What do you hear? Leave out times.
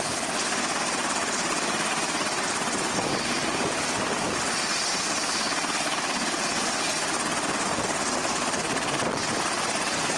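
Black Hawk model helicopter hovering: the steady whir of its small motor and spinning rotor blades.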